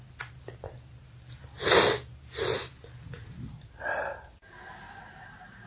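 A person sneezing: two quick, breathy bursts less than a second apart about two seconds in, the first the louder, then a shorter, softer sound about four seconds in.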